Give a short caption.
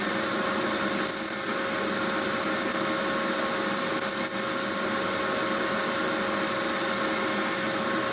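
Belt grinder running steadily with a constant motor hum while a steel knife blade is pressed against the abrasive belt in repeated passes. Each pass gives a brighter grinding hiss that comes and goes.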